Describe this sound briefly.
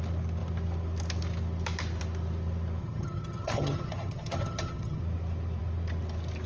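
Mini excavator's diesel engine running steadily while it loads brush with a grapple.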